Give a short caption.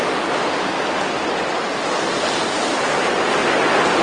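Ocean surf breaking on a sandy beach.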